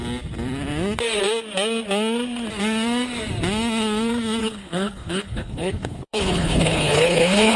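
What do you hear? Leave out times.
Small dirt bike engines revving, their pitch rising and falling repeatedly as the throttle opens and closes.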